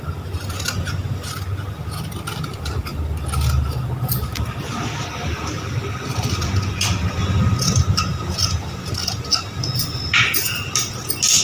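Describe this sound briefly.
Scissors cutting through two layers of folded cloth: a run of irregular snips and clicks as the blades close.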